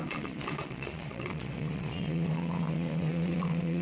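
Several clicks and knocks of a small glass blender jar with Oreo cookies inside being handled against a blender base, then a steady low hum that grows louder from about two seconds in.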